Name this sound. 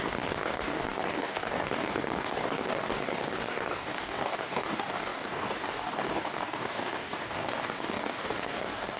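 rain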